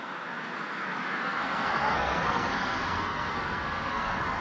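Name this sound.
road traffic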